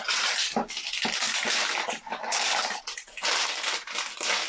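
Crinkling and rustling of the foil bags that wrap blind-box vinyl figures, with cardboard blind boxes being handled and opened, in irregular bursts.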